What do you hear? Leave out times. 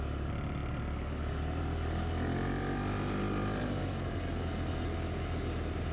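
A 200cc ATV engine running steadily as the quad rides along, heard from the handlebar-mounted camera.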